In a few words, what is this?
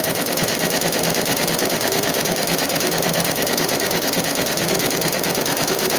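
embroidery machine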